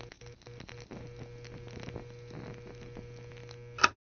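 Electrical buzz of a neon sign: a steady hum with constant crackling and sputtering as the tubes flicker and light up. The hum stutters briefly near the start and ends in a sharp, louder crackle before cutting off suddenly.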